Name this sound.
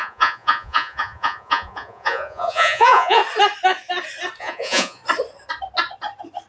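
laughter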